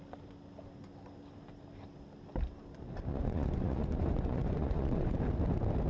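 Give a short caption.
Boat sounds.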